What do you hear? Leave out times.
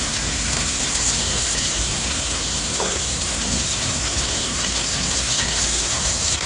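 Vegetables sizzling in oil in a cast-iron skillet over a campfire, a steady frying hiss.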